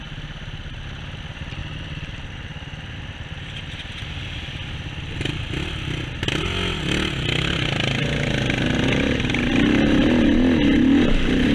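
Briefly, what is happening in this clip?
Dirt-bike engine revving and pulling along a woodland trail.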